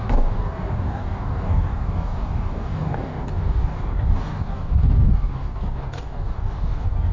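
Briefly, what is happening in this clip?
Wind rumbling and buffeting on a hand-held microphone, with handling noise and footsteps as the camera is carried around a parked car.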